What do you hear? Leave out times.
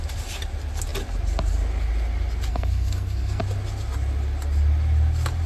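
Light clicks and scrapes of a Morgan silver dollar being worked into a tight-fitting hole in a Dansco coin album.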